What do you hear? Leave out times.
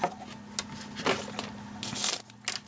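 A hard sunglasses case and a pair of sunglasses being handled: scattered clicks and taps.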